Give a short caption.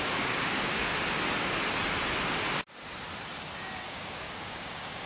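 Muddy floodwater rushing in a swollen torrent, a steady loud wash of water noise.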